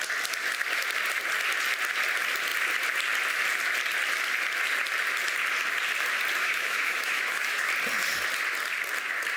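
Audience applause: many people clapping together in a dense, steady patter that starts suddenly and holds throughout.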